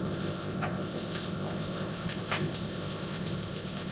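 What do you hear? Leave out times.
Garlic, mushrooms and carrots sizzling in olive oil in a frying pan on a gas burner, stirred with a wooden spatula that taps the pan now and then.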